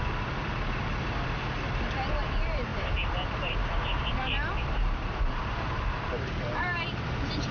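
Steady rumble of road traffic, with a few short, quiet voices in between.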